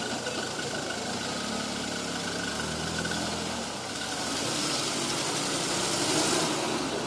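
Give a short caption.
Cars driving slowly past, their engines and tyres running steadily.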